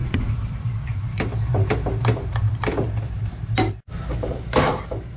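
A metal spoon clinking and scraping against a pan of instant noodles: a string of sharp, irregular ticks and a short scrape, over a steady low hum.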